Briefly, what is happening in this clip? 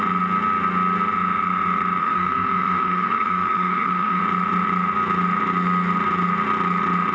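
A tricopter's three motors and propellers whining steadily, heard from the camera riding on the craft itself, the pitch shifting slightly a few times as the throttle changes.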